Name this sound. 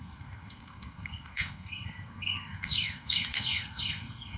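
lighter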